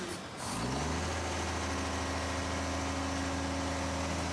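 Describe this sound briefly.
McNeilus front-loader garbage truck's diesel engine running steadily.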